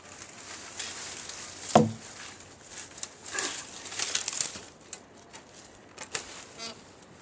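Dry, dead brush stems and twigs rustling and crackling irregularly as they are pulled and pushed aside by hand, with one sharp knock about one and a half seconds in.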